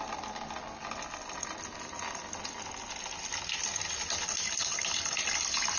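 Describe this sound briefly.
Old antifreeze pouring from the motorcycle's water-pump drain hole into a container as the coolant is drained for replacement.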